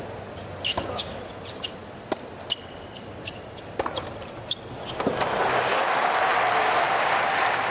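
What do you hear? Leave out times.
Tennis ball bounces and racket strikes on a hard court, sharp irregular knocks over a low stadium crowd murmur.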